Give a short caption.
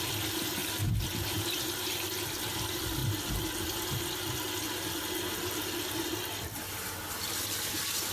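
Kitchen mixer tap spraying water into a stainless steel sink while brush heads are rinsed and wiped under it by hand.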